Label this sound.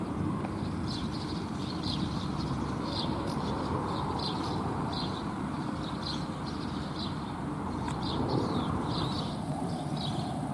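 bird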